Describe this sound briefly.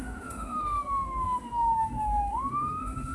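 Emergency vehicle siren on a slow wail.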